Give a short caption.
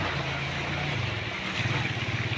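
Motorcycle engine running steadily while riding through floodwater, under a continuous rush of water and air.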